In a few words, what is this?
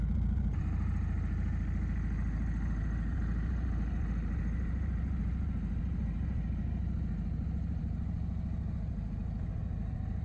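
motorcycle engine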